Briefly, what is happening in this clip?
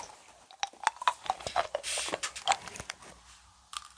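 Blue candy being chewed and crunched in the mouth close to the microphone, a run of many irregular sharp crunches.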